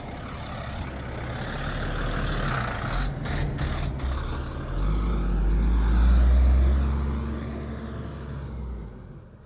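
A heavy truck engine driving past, swelling to its loudest about five and a half seconds in, with its engine note rising as it speeds up, then fading away near the end.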